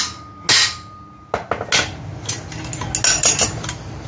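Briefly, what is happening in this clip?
Hammer blows on a steel plate clamped on an anvil, bending a homemade C-notch bracket.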